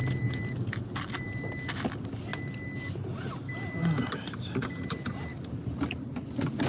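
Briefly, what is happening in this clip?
Inside a car: jangling and clicking handling noises over a steady cabin hum.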